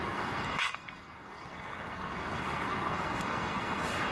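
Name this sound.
cooking pot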